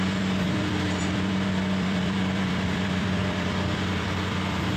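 A steady, low mechanical hum from a running motor, holding one pitch over a background hiss.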